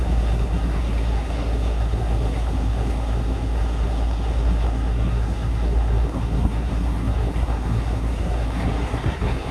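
3-ton ICP commercial air-conditioning unit running, its compressor and condenser fan giving a steady low hum with a rush of air, while it is being charged with R-22 refrigerant through the suction side.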